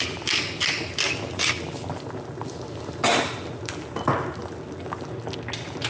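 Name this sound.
pepper mill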